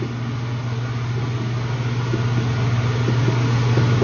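Steady low hum that slowly grows louder, with a few faint taps of a finger on the controller's keypad buttons.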